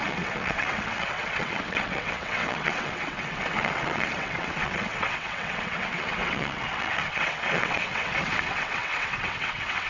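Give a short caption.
Skis sliding and scraping over packed, groomed snow, a steady hiss with occasional crackles, with wind buffeting the microphone.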